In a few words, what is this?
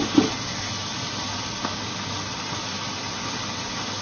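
frying meat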